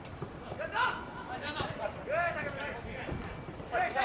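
Voices of players and onlookers calling out across an open soccer pitch in short separate shouts, with a brief sharp knock about a second in.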